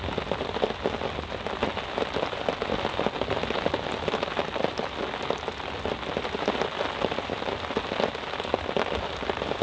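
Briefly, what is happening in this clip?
Steady rain falling, a dense patter of raindrops.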